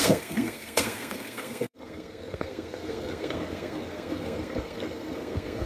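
Chicken pieces hissing and steaming in a steel kadai over a wood fire, loudest in the first half second. After a cut about two seconds in, the kadai, covered with a steel plate, simmers with a steady hiss and a few faint crackles.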